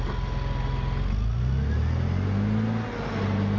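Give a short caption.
CAT D7R bulldozer's diesel engine running under load from the operator's seat.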